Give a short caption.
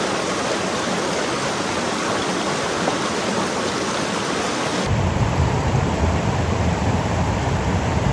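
Shallow mountain stream running over rocks.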